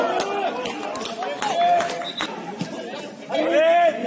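Footballers' shouted calls on the pitch, with a few short sharp knocks in between.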